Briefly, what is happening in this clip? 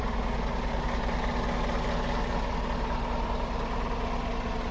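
Scania R 450 truck's 13-litre straight-six diesel idling steadily.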